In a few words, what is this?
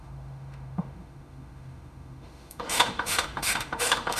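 ratchet wrench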